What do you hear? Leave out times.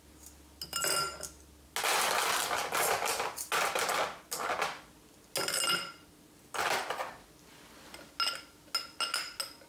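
Ice cubes rattling as they are picked out with metal tongs and dropped one at a time into a tall highball glass: a string of clinks and knocks, many with a short ringing note from the glass, and longer stretches of ice rattling in between.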